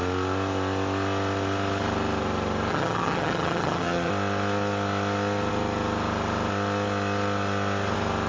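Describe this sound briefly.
Mercury Thunderbolt 500 50 hp four-cylinder two-stroke outboard running just after being started by key. Its speed wanders up and down at a fast idle.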